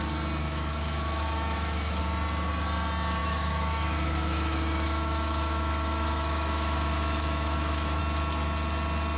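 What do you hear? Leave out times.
Electric motor and hydraulic power pack of a tunnelling drill jumbo running with a steady hum, the boom not drilling.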